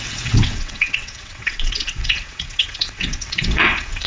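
Coconut-breaded shrimp deep-frying in hot oil: a steady bubbling and crackling, with a few dull bumps, the loudest near the end.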